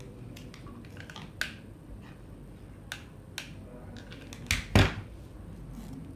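Small craft pieces handled and set down on a tabletop: a few sharp clicks and taps, the loudest pair about four and a half seconds in.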